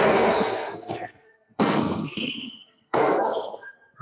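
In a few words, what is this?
jai alai ball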